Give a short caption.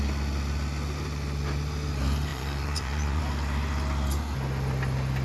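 Bulldozer's diesel engine running steadily.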